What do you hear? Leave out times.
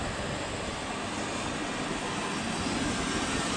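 Twin-engine jet airliner climbing out after takeoff.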